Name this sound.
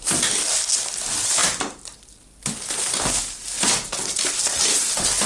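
packaging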